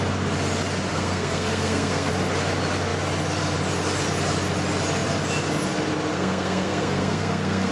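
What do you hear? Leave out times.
Hitachi EX455 excavator's diesel engine running under load while its Indeco hydraulic breaker hammers rock: a dense, continuous clatter over a steady engine drone.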